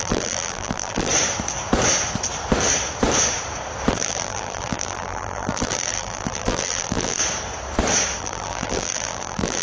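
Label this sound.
firework cake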